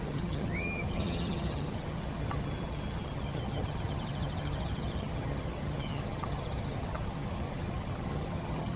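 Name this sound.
songbird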